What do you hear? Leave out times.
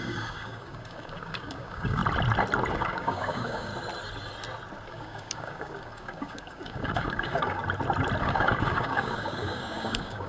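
A scuba diver breathing through a regulator, heard underwater.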